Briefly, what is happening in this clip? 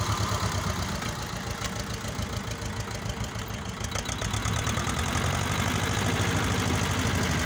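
Vladimirets T-25 tractor's two-cylinder air-cooled diesel running close by, with a steady rapid chugging.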